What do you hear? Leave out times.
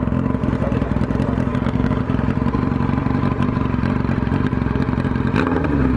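Yamaha R1 inline-four engine through a Delkevic aftermarket racing exhaust, idling on the stand.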